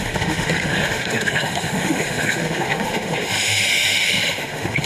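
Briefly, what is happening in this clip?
Scuba diver breathing through a regulator underwater.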